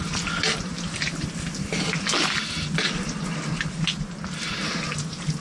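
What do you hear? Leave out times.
Wooden spatula stirring a bubbling stew in a cast iron Dutch oven: soft sloshing and simmering, with a few light knocks of the spatula against the pot.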